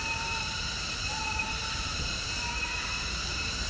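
Cicadas calling in a steady, continuous whine made of several high pitches at once, over a low rumble.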